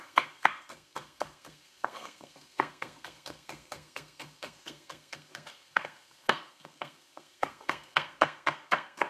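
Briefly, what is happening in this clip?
Chef's knife slicing bell peppers into strips on a wooden cutting board.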